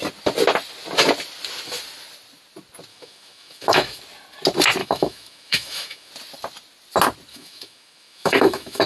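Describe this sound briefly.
Irregular clinks and knocks of hard objects being handled and set down, coming in clusters with short pauses between.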